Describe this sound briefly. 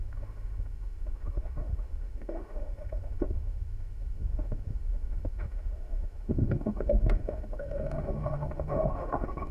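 Muffled underwater rumble and gurgling of river water heard through an underwater camera.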